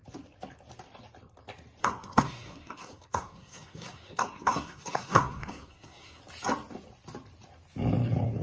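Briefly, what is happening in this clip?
Rottweiler puppy eating a wet rice-and-vegetable mash from a stainless steel bowl.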